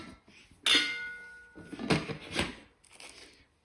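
Lightweight nonstick pots and lids being handled and knocked together: a click, then a sharp clink about half a second in that rings briefly, then two duller knocks.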